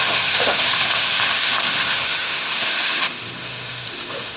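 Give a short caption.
Sliced onion and garlic sizzling in hot oil in a steel karahi, stirred with a metal spatula that scrapes the pan now and then.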